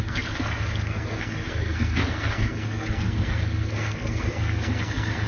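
A steady low engine hum, with wind and water noise around the boat.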